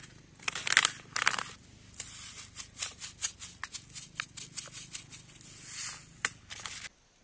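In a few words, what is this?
seed packet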